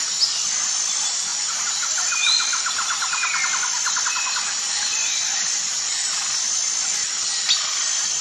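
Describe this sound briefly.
Birds and insects in a natural soundscape.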